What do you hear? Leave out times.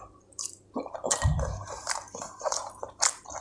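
A bite into a slice of Maggi noodle pizza.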